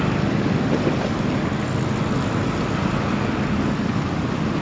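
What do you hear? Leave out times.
Road traffic: motor vehicle engines running close by.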